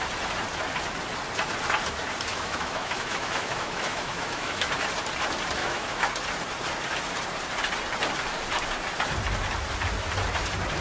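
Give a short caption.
Steady heavy rain splashing on a surface.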